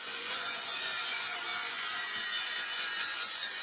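Angle grinder with an abrasive disc grinding the edge of a steel sword blade cut from a motorcycle brake rotor: a steady, hissing grind that eases for a moment just after the start.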